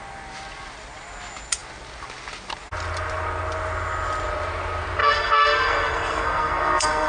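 A motor vehicle's engine hums steadily, starting abruptly about three seconds in, and its horn gives two short toots about two seconds later. A sharp click comes near the end.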